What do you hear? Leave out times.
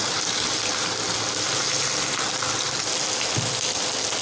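Pork steaks sizzling in butter and garlic in a frying pan, a steady frying hiss.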